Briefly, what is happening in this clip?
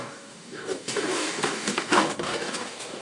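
A cardboard box being opened by hand: the lid flap scraping and rustling, with small clicks and knocks of handling.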